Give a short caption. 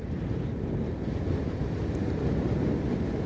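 Motorcycle riding along a road.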